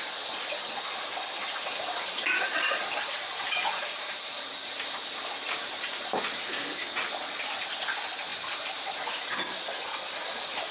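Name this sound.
bottom bracket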